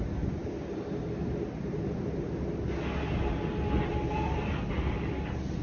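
Steady low rumble of background noise, with fainter higher sounds in the second half.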